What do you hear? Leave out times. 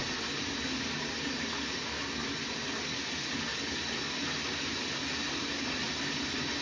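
Steady rush of running water, like a tap running into a bath, with a few short knocks over it.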